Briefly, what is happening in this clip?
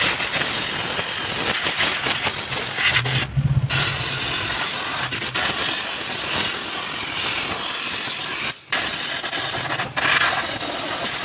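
Compressed-air spray gun hissing steadily as it sprays paint. The hiss stops for short moments several times, where the trigger is let go.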